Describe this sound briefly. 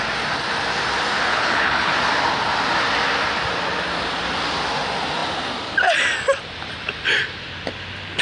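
Road traffic: cars driving past along a street.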